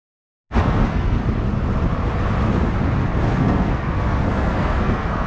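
After a moment of dead silence, a steady rushing noise cuts in abruptly: a moving car's road noise mixed with wind buffeting the microphone, heaviest in a low, fluttering rumble.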